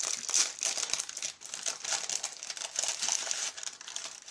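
Packaging of a marshmallow Peeps packet being opened by hand: continuous crinkling and rustling of the wrapper with many small crackles.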